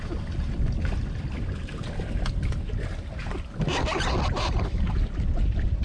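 Wind buffeting the microphone with a steady low rumble over the water, and a brief louder rushing noise about three and a half seconds in.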